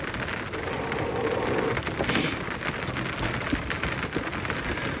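Steady heavy rain pattering on the roof of a truck camper, heard from inside: a faint, even patter of many small drop ticks.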